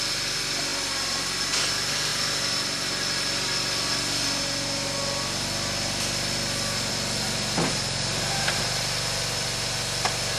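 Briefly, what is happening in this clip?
Bobcat 440B skid-steer loader's small engine running steadily as the machine drives and works its bucket.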